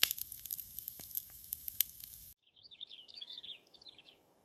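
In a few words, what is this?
campfire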